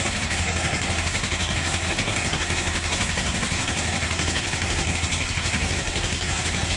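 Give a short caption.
Sawmill band saw running with a steady machine hum.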